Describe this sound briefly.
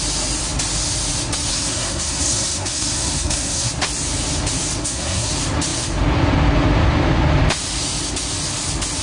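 Gravity-feed paint spray gun hissing as it sprays paint onto a car panel.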